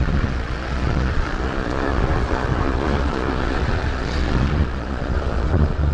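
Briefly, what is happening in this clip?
Wind buffeting the microphone of a mountain bike rider on the move, a steady loud rumble and rush that masks everything else.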